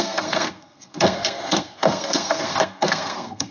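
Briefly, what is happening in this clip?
Power window motor and cable-type window regulator inside a Land Rover Freelander door running in about six short bursts, grinding and clicking. The regulator is failing: its cable is shredding itself inside the door.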